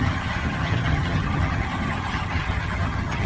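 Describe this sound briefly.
A steady low mechanical hum, like an engine or machine running.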